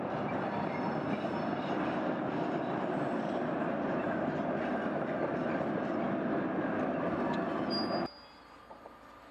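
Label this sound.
freight train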